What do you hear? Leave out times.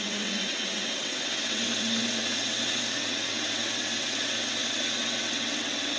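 Boeing 777-300ER's GE90-115B turbofan engines running during pushback: a steady whine over a rushing hiss.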